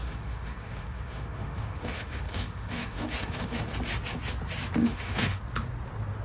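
Fillet knife cutting down along a largemouth bass's backbone on a cardboard board: a quiet run of short scraping strokes, with one sharper knock about four and a half seconds in.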